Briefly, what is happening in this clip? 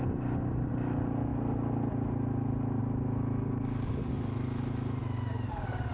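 Quad bike engine running steadily.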